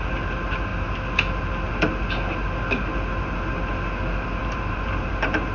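Light, irregular metallic clicks of a small screwdriver working at the screws and metal faceplate of a Cisco ISR 4351 router, over a steady low hum.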